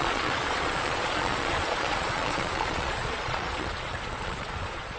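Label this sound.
water feature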